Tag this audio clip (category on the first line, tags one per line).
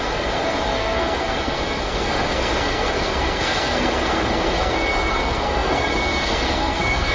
Soundscapes > Urban
car
carpark
parking